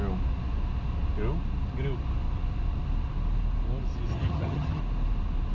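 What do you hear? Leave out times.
Steady cabin noise of a car driving along a country road: engine and tyre rumble heard from inside the car, running evenly at a constant speed.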